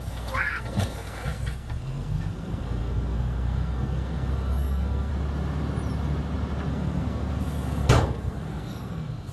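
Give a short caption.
Natural-gas Waste Management side-loader garbage truck running with a steady low drone while its automated arm picks up a cart.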